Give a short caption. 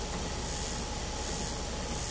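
Vehicle engine idling, heard from inside the cab as a steady low rumble under an even hiss.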